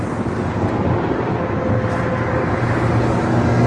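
Distant helicopter flying over the sea: a steady low drone that grows louder near the end, mixed with wind noise on the microphone.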